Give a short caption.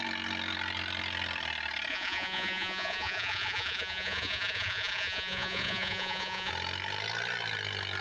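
Mahindra 585 tractor's diesel engine being revved hard, its pitch sweeping up and down again and again.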